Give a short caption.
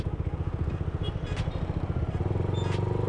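Motorcycle engine idling with a fast, even beat.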